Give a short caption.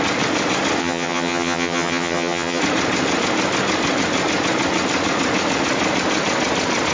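Multi-functional bead sewing machine running, its needle head stitching beads onto fabric with a loud, fast, even mechanical rhythm.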